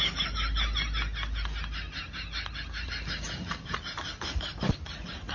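Rhythmic snickering laughter, a quick string of short 'heh-heh' pulses, quieter in the middle and louder again near the end. A sharp click comes about four and a half seconds in.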